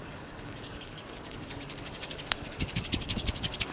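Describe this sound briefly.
Hands massaging a head of wet hair.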